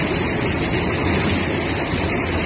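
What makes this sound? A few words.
truck engine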